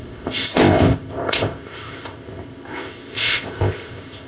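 Metal loaf pan set down on the stove with a loud clunk just under a second in and a lighter knock about half a second later. A short rustle and a small click follow near the end.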